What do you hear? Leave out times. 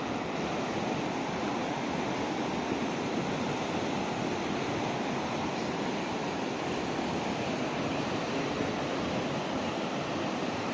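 Fast-flowing river rushing over rocks in rapids: a steady, even sound of churning white water.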